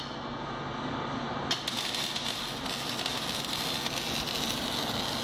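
MIG welding arc from an ESAB Digipulse 450i welder, struck about one and a half seconds in and then crackling steadily as the wire feeds, over a steady machine hum. Two sharp clicks come just before the arc.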